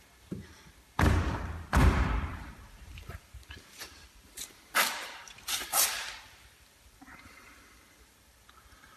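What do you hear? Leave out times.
Boot lid of a BMW M4 being shut.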